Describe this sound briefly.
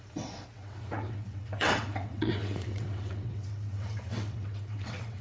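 Dogs' claws clicking and tapping on a tiled floor.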